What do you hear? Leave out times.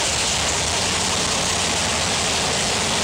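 632 cubic-inch big-block Chevy V8 in an S10 mud truck, very loud, making a pull on a chassis dyno.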